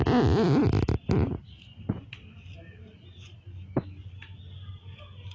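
A utensil scraping and stirring spice powder across a ceramic plate, a rough scraping for about the first second and again briefly just after, then two light taps.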